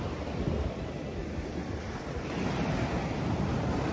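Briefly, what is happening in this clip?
Small surf waves breaking and washing up a sandy beach, with wind buffeting the microphone.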